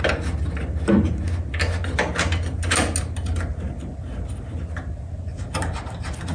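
Scattered light clicks and knocks of a power brake booster and master cylinder being held and shifted against the car's firewall and bracket, the sharpest about a half and two and a half seconds in, over a steady low hum.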